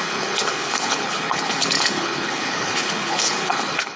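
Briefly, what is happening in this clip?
A macaque tearing and chewing a green leaf: a scattering of sharp clicks and crackles.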